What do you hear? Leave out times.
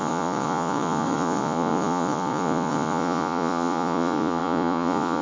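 Milling machine spindle running while an end mill cuts a shallow V groove into a square steel block held in the vise: a steady motor hum with cutting noise.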